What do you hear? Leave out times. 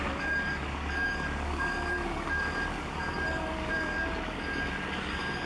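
Diesel engine of a JCB backhoe loader working.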